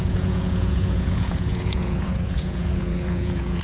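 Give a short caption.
A steady engine drone at a constant pitch over a low rumble.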